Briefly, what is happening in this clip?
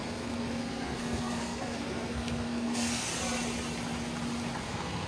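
Steady hiss of heavy rain on a wet city street.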